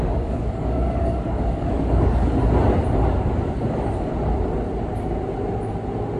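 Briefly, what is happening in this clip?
Seoul Metro Line 2 subway train running on an elevated track, heard from inside the car.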